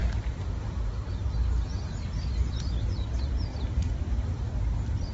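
Outdoor ambience with a low steady rumble, over which a small bird chirps in quick runs of short, high calls, twice.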